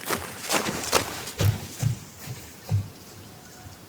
Sound effects > Human sounds and actions
walking fast mono
Fast walking in the forest in mono
walk, fast, forest